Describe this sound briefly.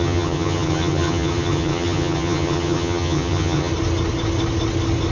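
Vehicle engine idling steadily, heard from inside the cab, with an even low rumble and a steady hum.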